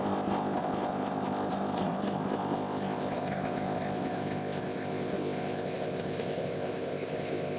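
Drum-type poultry plucking machine running steadily, its motor turning the spinning plate with rubber plucking fingers.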